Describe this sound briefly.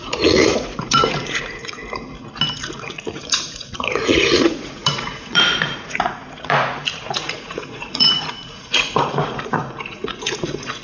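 People eating at a table: wet chewing and smacking, with chopsticks and spoons clicking against ceramic bowls and plates in irregular sharp ticks.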